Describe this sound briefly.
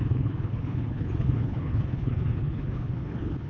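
Street traffic: motorcycles, motor tricycles and cars running past, swelling as each one passes, with a short horn toot.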